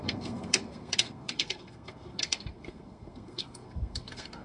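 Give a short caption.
Hands working at a scooter's transmission side cover and its ribbed intake hose: a run of light, irregular clicks and taps of metal and plastic parts being handled.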